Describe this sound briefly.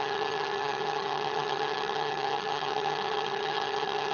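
Milling machine running a roughing end mill through a metal vise-jaw blank under flood coolant: a steady machining sound with a constant spindle tone.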